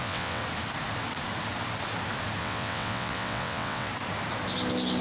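Insects chirping faintly and sparsely, with one brief click about one and a half seconds in. Near the end a louder, rapid pulsing call comes in over a low drone.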